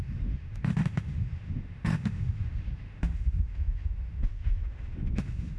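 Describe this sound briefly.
Daytime aerial fireworks display going off in a steady barrage.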